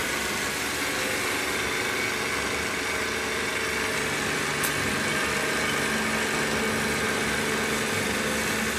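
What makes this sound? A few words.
bottle washing machine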